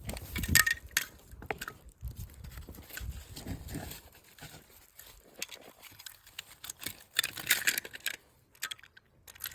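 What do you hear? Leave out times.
Plastic and die-cast toy cars being handled on wet stone: scattered clicks and knocks.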